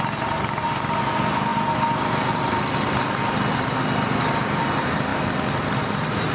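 Several antique farm tractor engines running steadily at low speed, the nearest a red-and-gray Ford tractor coming slowly closer.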